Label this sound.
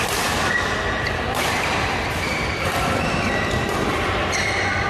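badminton racket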